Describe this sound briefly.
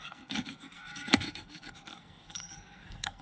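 A filleting knife working along the back of a large samson fish, with repeated rasping strokes and sharp clicks as the blade meets bone.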